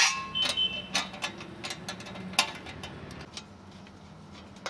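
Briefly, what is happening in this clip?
Steel spanners clicking and clinking against the fender bolts of a power weeder as the bolts are undone: irregular sharp metal ticks.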